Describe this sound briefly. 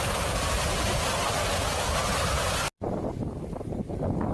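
Fast-moving floodwater rushing in a steady noisy wash, with wind buffeting the microphone.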